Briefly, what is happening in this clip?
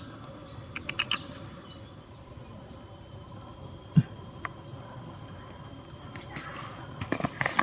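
Insects buzzing at a steady high pitch.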